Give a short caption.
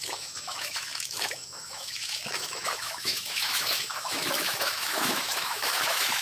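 Footsteps on wet, muddy forest ground and leaf litter, irregular scuffs and knocks, over a small stream trickling and sloshing.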